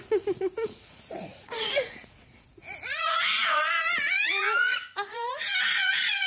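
A toddler's voice: a quick run of short giggles, then from about two and a half seconds in long, loud, high-pitched happy shrieks that waver up and down in pitch, with one short break. He is trying out how loud his voice can be.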